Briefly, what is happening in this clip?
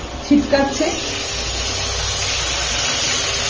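Prawns frying in hot mustard oil in a kadai, sizzling and spattering with a steady loud hiss.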